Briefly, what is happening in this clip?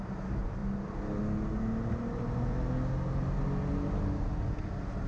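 Mercedes-AMG GLE 53's 3.0-litre inline-six engine and exhaust running hard in a tunnel. The engine note rises and falls several times as the driver accelerates and lifts off, over steady tyre and road noise.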